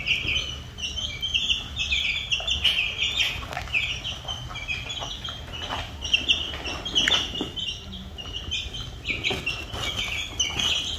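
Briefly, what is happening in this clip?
Chicks and ducklings peeping: a near-continuous chorus of short, high peeps, with a few scattered light taps.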